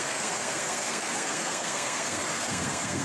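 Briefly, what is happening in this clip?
Heavy downpour: a steady rush of rain falling on corrugated roofing, with water pouring off the roof edges.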